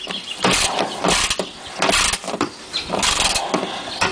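Ratcheting torque wrench driving a screw into a plastic engine splash shield: irregular short bursts of ratchet clicking as the handle is swung back and forth, with a few sharper clicks.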